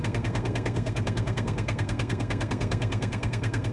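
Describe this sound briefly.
A fishing boat's engine running steadily while the boat is underway, making a rapid, even chugging.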